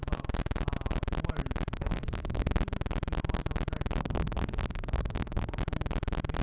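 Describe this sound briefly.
Loud, steady harsh noise filling the whole sound track with no pauses: garbled, distorted audio in which no words can be made out.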